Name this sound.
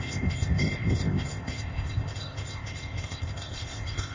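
diesel locomotive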